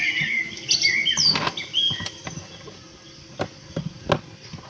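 Birdsong from a nature-sound recording, re-recorded off another phone's speaker: several quick chirps in the first two seconds or so, then a few sharp clicks near the end.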